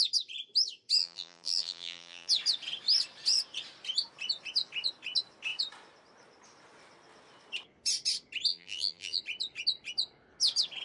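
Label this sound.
bird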